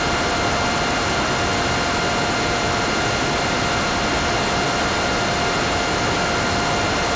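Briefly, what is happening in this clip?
Onboard audio of an FPV model aircraft in steady cruise: a loud, unchanging rushing hiss with a constant whine and its overtones from the motor, which does not change pitch.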